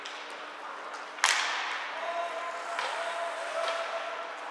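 Ice hockey play in a rink: one sharp, echoing crack of a puck impact about one and a half seconds in, with lighter stick and skate clicks and faint calling voices.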